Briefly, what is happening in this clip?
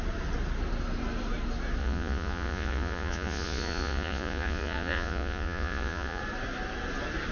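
Busy city-street traffic rumbling steadily.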